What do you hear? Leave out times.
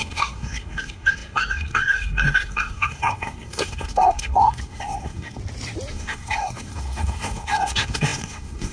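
A dog whimpering in short, high-pitched cries that rise and fall, coming in quick runs with pauses between them, with scattered clicks and rustles.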